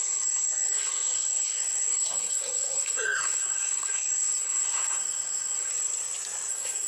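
Steady high-pitched drone of insects, unbroken throughout, with a few faint ticks and one brief short squeak about two and a half seconds in.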